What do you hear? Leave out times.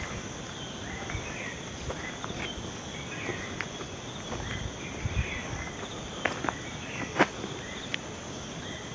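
Outdoor garden ambience: a steady high-pitched insect drone with frequent short chirps over it, and scattered sharp clicks.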